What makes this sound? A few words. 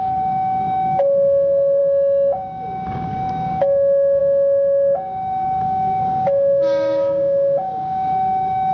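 level crossing alarm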